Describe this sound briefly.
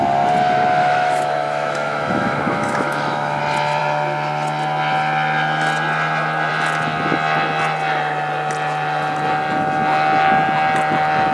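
Large-scale RC airplane's DLE two-stroke gasoline engine and propeller in flight.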